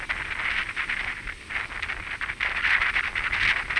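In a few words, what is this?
ocean surf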